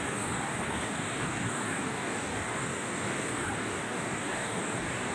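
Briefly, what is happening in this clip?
Steady rush of splashing, flowing water at an even level, without a break.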